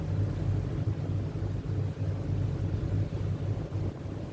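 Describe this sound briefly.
River cruise boat's engine running with a steady low drone, with wind buffeting the microphone.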